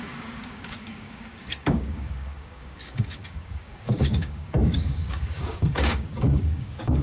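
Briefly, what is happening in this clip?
Hoof knife paring the overgrown sole of a donkey's hoof: scattered short scrapes and clicks of the blade.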